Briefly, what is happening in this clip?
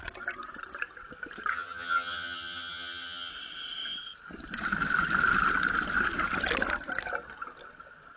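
A scuba diver breathing through a regulator underwater.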